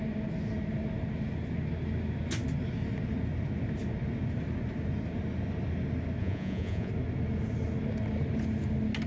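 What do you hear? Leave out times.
Steady low rumble inside an airliner cabin as the plane taxis, with a faint steady hum and a few light clicks.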